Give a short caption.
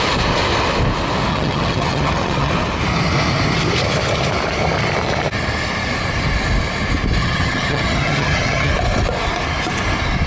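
Coleman Fyrestorm gas stove being lit: a light gas hiss.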